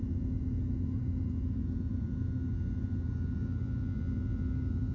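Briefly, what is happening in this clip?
Jet airliner at takeoff power, heard inside the cabin: a steady, loud low rumble through the takeoff roll that carries on into the climb after lift-off.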